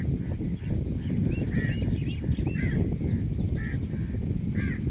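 A bird calling over and over in short calls, about one a second and several close together in the middle. Underneath runs a loud, steady low rumble.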